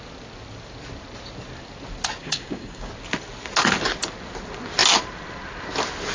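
Hard plastic light-up wands clicking and knocking against each other as they are handled, a few scattered clicks, then a sharp cluster about three and a half seconds in and a longer clack just after five.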